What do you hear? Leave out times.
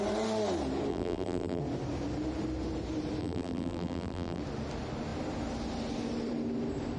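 Several Nissan R35 GT-Rs, each with a twin-turbo V6 engine, pulling away and passing one after another. Each engine revs up and falls back several times as it drives by.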